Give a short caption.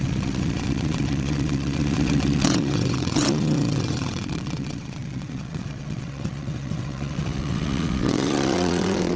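Harley-Davidson Milwaukee-Eight 114 V-twin with an S&S 465 cam, breathing through a Bassani Road Rage III 2-into-1 exhaust.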